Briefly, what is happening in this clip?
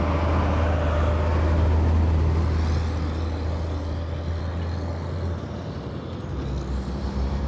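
Diesel locomotive of an MBTA commuter train running with a steady low engine drone.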